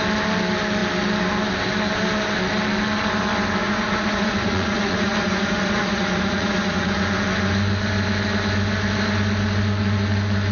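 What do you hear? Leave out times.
DJI F450 quadcopter's motors and propellers humming steadily, heard through the camera mounted on the drone, the pitch wavering a little as the throttle changes.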